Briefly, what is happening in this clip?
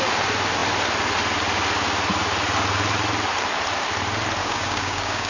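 Heavy rain and the rush of floodwater as a truck's wheels plough through the flooded street.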